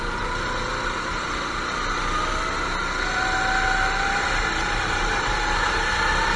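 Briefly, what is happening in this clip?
Go-kart engines running, several karts at once, with repeated rising whines as they accelerate.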